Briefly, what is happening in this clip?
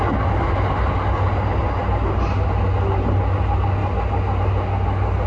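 E235-1000 series electric commuter train running, heard inside the leading car: a steady rumble of wheels on rail with a few sharp clicks of wheels passing over rail joints.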